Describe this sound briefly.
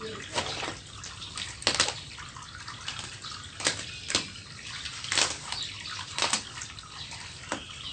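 Weeds being pulled by hand out of wet garden soil.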